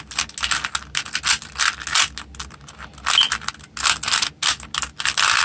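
A plastic 3x3 Rubik's Cube being scrambled by hand: its layers turn in quick, irregular clicks, several a second.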